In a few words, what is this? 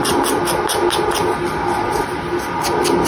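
paper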